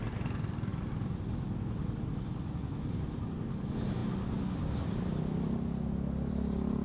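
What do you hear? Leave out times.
A motor vehicle engine running.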